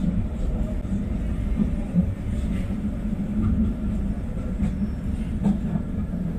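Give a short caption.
LRT Line 1 light-rail train running: a steady low rumble with a click now and then.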